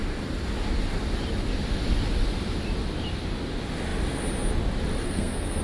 On the coast, Bird sound, Sound of the waves, Traffic sound
Manzhou Township, Pingtung County, Taiwan, 23 April, 11:01